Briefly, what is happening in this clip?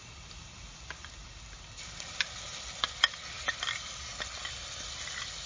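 Garlic, shallots and ginger sizzling in hot oil in a stainless steel pot, with sharp crackling pops.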